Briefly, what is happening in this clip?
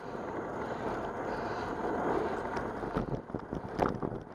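Wind rushing over the microphone while riding a bicycle along a cracked asphalt road.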